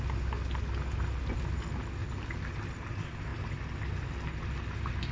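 Pot of mung bean soup with pumpkin boiling, with a fine, steady crackle of bubbles over a steady low hum.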